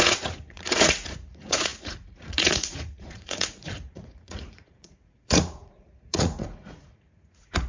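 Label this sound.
slime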